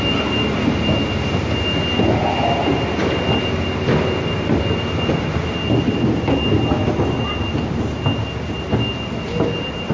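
Steady low machinery rumble of a catamaran ferry's enclosed car deck, with a thin high whine held above it. Irregular footsteps knock on the metal stair treads.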